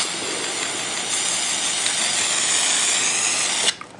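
Krylon aerosol spray-paint can spraying in one continuous burst: a steady hiss that starts suddenly, holds for about four seconds, then cuts off.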